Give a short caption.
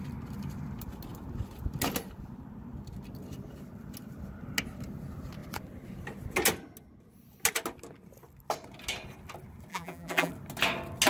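Clicks and scrapes of spade connectors being pulled off and pushed onto the primary taps of an HVAC unit's 24-volt control transformer, as its supply lead is moved to the 208-volt tap, over a steady low rumble.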